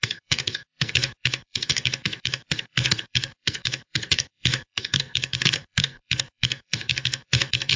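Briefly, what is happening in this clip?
Rapid typing on a computer keyboard.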